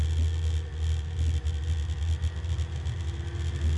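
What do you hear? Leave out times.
Porsche 924 race car's engine at speed on track, heard loud from inside the stripped cabin, its revs climbing and dropping several times through gear changes and braking.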